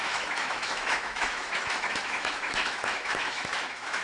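Audience applauding steadily, with a few single claps standing out sharply in the middle.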